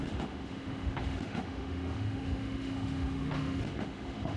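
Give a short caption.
Aerial fireworks shells bursting.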